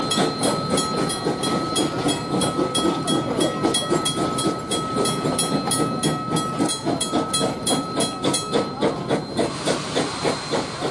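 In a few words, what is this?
steam locomotive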